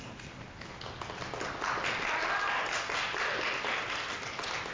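Applause from a small audience, swelling about two seconds in and tapering off near the end.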